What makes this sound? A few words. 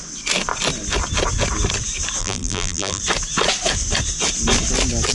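fish scaling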